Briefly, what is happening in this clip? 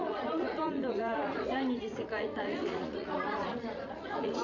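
Speech: a teenage girl talking in Japanese, with other students chattering in the background of a classroom.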